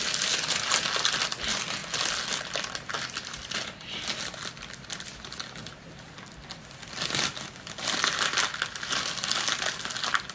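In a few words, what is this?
foil wrapper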